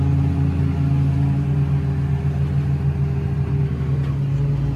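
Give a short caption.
Tractor engine running steadily under load, driving a trailed maize forage harvester as it chops standing maize.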